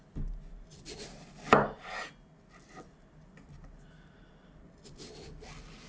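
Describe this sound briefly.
Seeds being scraped out of a halved papaya melon.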